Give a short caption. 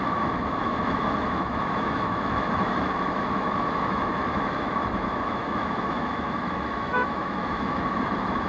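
Aprilia SR 150 scooter's single-cylinder engine running steadily at cruising speed, mixed with wind and road noise on the onboard camera's microphone.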